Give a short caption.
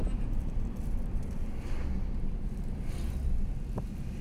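Car driving along a road, heard from inside: a steady low rumble of engine and road noise, with a few brief whooshes of passing air.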